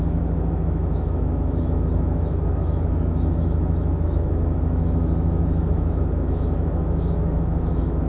Maribor, Medvedova, Babica - friday morning lawnmovers
at exactly 10am on a friday morning in summer the neighborhood fills with the sounds of lawnmowers.
Maribor, Slovenia, 15 June 2012